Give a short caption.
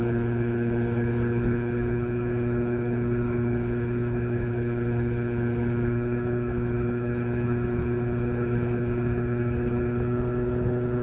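Hobbyking Cloud Surfer's electric motor and APC 8x4 pusher propeller running at a steady cruise throttle, heard from the onboard camera as a continuous hum with slight wobbles in pitch.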